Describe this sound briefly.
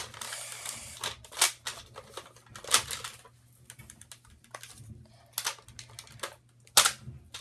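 Plastic clicks and clacks of a Nerf Maverick REV-6 revolver blaster being reloaded by hand: the cylinder swung open and snapped shut and darts pushed into it. The sharp clicks come irregularly.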